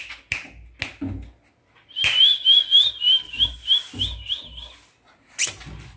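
A few sharp finger snaps, then a person whistling a quick warbling run of short high notes for about three seconds, with one more snap near the end.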